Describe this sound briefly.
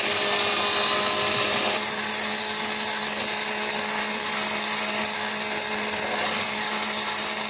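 Electric hand mixer running steadily, its twin beaters whipping cream in a glass bowl.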